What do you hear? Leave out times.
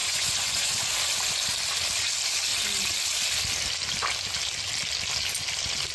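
Fish pieces frying in hot oil in a metal kadai: a steady, loud sizzle.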